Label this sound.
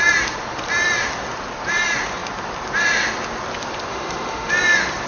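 crow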